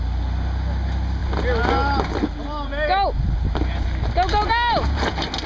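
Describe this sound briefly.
Toyota Tacoma engine pulling steadily at low speed under load as the truck crawls over a boulder.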